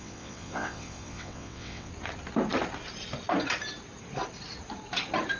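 Chopsticks and spoons clinking and tapping against porcelain bowls and plates, in short, irregular knocks.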